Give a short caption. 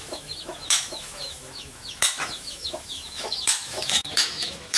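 Hand hammer striking a red-hot steel axe head on a steel block anvil.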